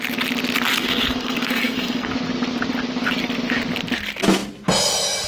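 A small deck of new tarot cards being handled and spread out by hand: a quick crackle of card edges over a steady low hum, with one louder knock about four and a half seconds in.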